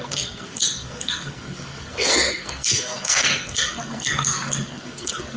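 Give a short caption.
Close-up eating sounds of a person eating snails cooked in coconut milk, picking the meat from the shells with a toothpick: short, scattered wet sucking and chewing sounds with small clicks.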